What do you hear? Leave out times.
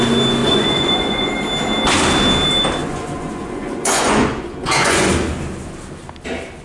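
Power-operated doors and mesh gate of a freight elevator closing.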